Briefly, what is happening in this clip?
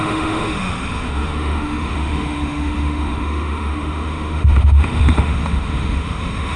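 Kreidler moped engine running under way, heard from on board.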